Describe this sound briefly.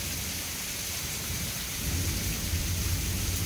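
Steady rain falling through a thunderstorm, with rolling thunder.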